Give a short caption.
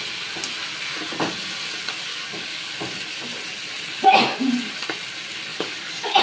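Squid and vegetables sizzling in a non-stick frying pan with a steady frying hiss, while a slotted metal spatula stirs them. Several sharp knocks and scrapes of the spatula against the pan come through.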